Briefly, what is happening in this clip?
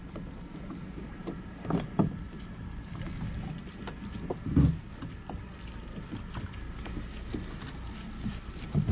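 Yamaha 90 hp outboard motor idling steadily on a small boat, with a few sharp knocks on the hull.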